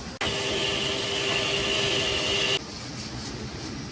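A steady machine hum with a high whine, starting suddenly about half a second in and cutting off suddenly a little under three seconds in, over a constant low background rumble.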